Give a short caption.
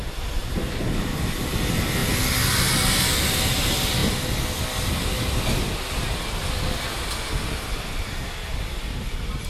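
Wind buffeting the binaural earphone microphones over the sound of street traffic.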